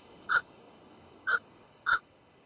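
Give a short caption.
A bird's short, sharp calls, about a dozen in quick succession with a pause before the last, over a steady hiss of background noise.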